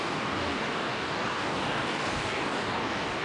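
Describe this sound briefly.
Steady, even rushing noise outdoors, with no voices.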